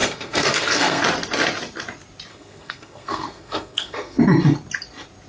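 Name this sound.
chewing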